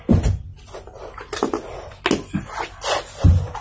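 Scattered light knocks and clicks, about six in a few seconds, from hands working at the top hanging rail of a sliding wardrobe door.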